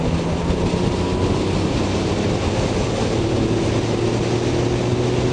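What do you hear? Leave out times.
Yamaha XSR900's three-cylinder engine running at a steady pitch while the motorcycle is ridden, under loud, even wind rush on the microphone.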